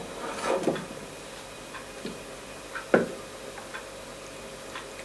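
Light knocks and clicks of a plastic water-filter jug being picked up and handled over a metal cezve. The sharpest click comes about two and a half seconds in, followed by faint scattered ticks.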